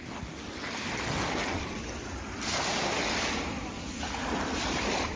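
Small lake waves washing up on a sandy shore, surging every second or two, with wind rumbling on the phone's microphone.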